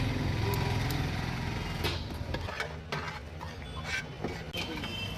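Steady low engine hum with street noise, easing after about two seconds. A few sharp metal clanks of a cook's ladle against a large steel wok on the gas burner come in the second half.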